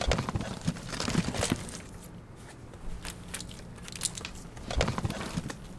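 Crumpled packing paper rustling and crinkling in a cardboard box, with scattered light knocks and clicks as a slide projector is lifted out.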